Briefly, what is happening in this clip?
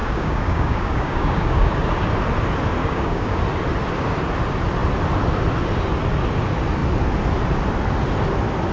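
Jet engines of an Air China Airbus wide-body airliner on its takeoff run and climb-out, a steady rushing roar with low rumble and a faint hum that comes and goes.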